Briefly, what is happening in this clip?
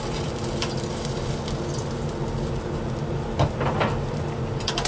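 Chicken jus (jus de volaille) simmering in a stainless saucepan on a gas burner, back at the boil after water was added: faint bubbling and spitting over a steady kitchen hum.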